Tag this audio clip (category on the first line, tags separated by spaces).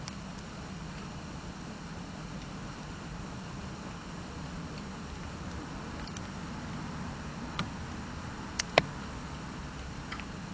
Soundscapes > Nature
raspberry-pi soundscape